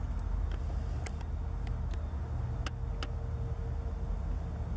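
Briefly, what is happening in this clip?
Canadian National diesel locomotive hauling a container train toward the listener.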